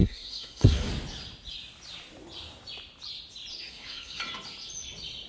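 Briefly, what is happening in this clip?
Many small birds chirping continuously, a dense chatter of quick high chirps.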